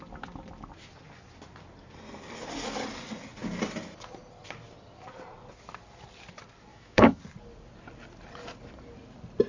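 Handling of a metal baking tray of fish and dishes: scattered light clicks, a swell of noise about two and a half seconds in, one sharp knock just before seven and a half seconds in, and a few light taps near the end.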